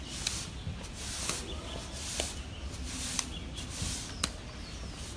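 Shuttlecock (jianzi) being kicked back and forth: a light tap about once a second, each with a short hissing swish around it.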